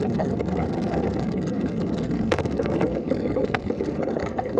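Wind buffeting the microphone of a camera carried on a moving bicycle, a dense steady low rumble, with two sharp clicks a little over a second apart midway.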